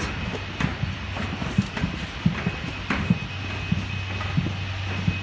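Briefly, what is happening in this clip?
Footsteps of several people walking along a narrow aisle between the aircraft's tanks: irregular knocks and clicks on the floor panels.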